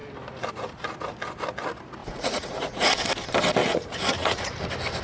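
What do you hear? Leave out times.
Hand woodworking on softwood boards: scattered knocks and scrapes as boards are handled and laid on the beam.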